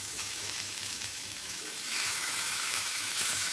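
Marinated tandoori chicken pieces sizzling in oil in a cast-iron kadai while a piece is turned over with a spatula; the sizzle grows louder about two seconds in.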